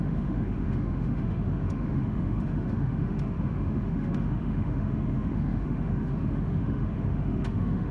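Boeing 737-800's CFM56-7B turbofan engines and airflow heard inside the passenger cabin in flight: a steady low rumble with a faint whine above it.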